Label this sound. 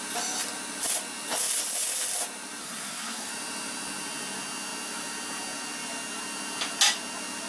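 welder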